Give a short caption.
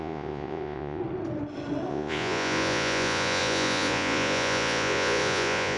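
Small electric angle grinder running with a steady motor whine.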